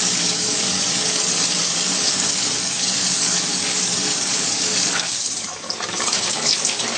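Flood coolant from three half-inch Loc-Line hoses splashing hard against the walls and floor of a CNC mill enclosure, with the coolant pump humming faintly underneath. About five seconds in the pump stops: the rush falls away and the streams dwindle to trickles and scattered drips.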